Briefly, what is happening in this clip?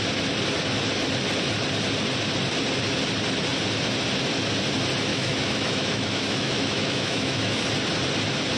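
Steady rushing rattle of river gravel pouring from a barge's hold down a chute during unloading, with a faint steady hum underneath.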